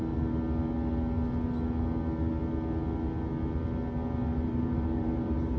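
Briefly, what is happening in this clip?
Airbus A320's jet engines running with a steady drone: a low rumble under a few steady hum tones, unchanging in level.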